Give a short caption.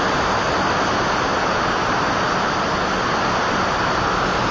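HK BFG model glider's motor and spinning propeller running steadily under power, mixed with rushing air, picked up by a camera mounted on the plane. A thin steady high whine sits over the noise, which holds an even level throughout.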